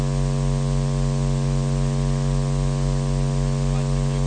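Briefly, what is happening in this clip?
Steady electrical mains hum with a buzz of evenly spaced overtones, unchanging throughout.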